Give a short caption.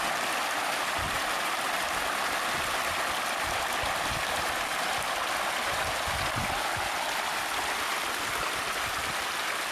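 Hybrid magur catfish crowding and thrashing in shallow water as they feed, a steady hiss of splashing.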